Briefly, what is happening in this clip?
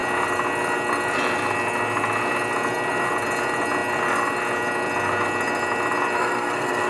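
Grizzly lathe running steadily at constant speed, its motor giving a continuous hum with a fixed whine.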